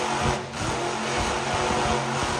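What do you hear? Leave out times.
Monster truck engine running hard.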